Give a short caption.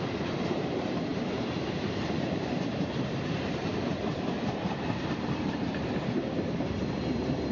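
The French 140 C 38, a 2-8-0 steam locomotive, approaches and passes at speed.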